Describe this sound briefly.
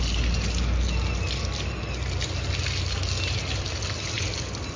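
Water from a garden hose running onto a wet dog's fur and splashing and dripping to the ground, a steady trickle with many small splashes.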